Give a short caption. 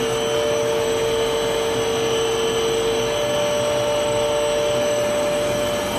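Three-layer cast stretch film production line running: a steady machine hum and whine from its electric drive motors, with several steady tones over an even noise.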